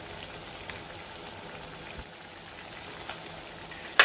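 Soft, steady bubbling of thick bhaji simmering in a nonstick pan, with a few faint ticks as a processed cheese cube is grated over it. Near the end comes one short, louder scrape.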